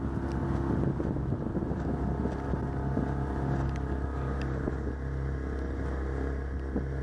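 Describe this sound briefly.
A motorboat engine running at a steady speed, with water and wind rushing past.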